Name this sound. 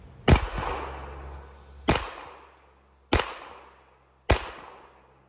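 pistol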